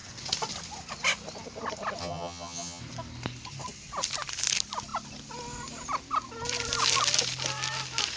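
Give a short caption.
A flock of crossbred hens clucking and pecking at grain, with sharp taps from the pecking.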